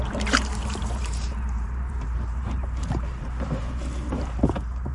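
Anchor and its rope being handled against the hull of a small plastic boat: scattered small knocks and rubbing, with a sharper knock about half a second in and another near the end, over a steady low hum.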